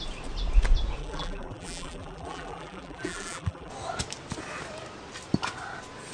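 Footsteps and rustling through dry leaves and twigs, with scattered sharp snaps and a few short high chirps near the start.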